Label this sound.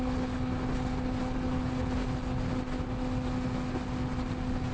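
motorcycle engine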